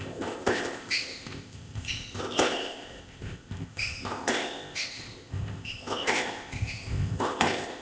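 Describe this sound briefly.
Squash rally.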